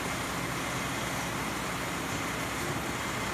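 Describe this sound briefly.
A steady engine running with a low hum, under the hiss of an oxy-fuel cutting torch working on steel, which swells at times.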